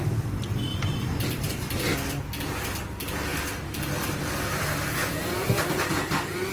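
A wire whisk scraping and clicking against a plastic bowl as it stirs a thick, wet spice marinade paste, in a run of quick irregular strokes over a low background hum.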